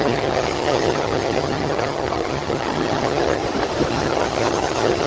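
Sea surf breaking and washing over rocks, a steady rushing noise, with wind buffeting the microphone.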